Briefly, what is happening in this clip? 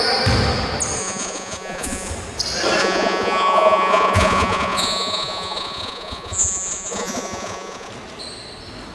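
A basketball bouncing on a hardwood gym floor in irregular thuds, with indistinct voices echoing in the large indoor hall.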